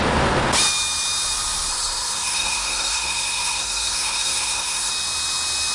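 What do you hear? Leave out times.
Cordless drill drilling a hole through the edge of a trike fender. A hissing noise comes first.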